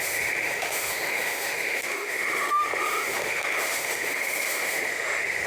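A steady, faint, high trilling chorus of calling frogs or insects, with a brief higher call in the middle, and a few light clicks and footfalls on a dirt path, one sharp click about two seconds in.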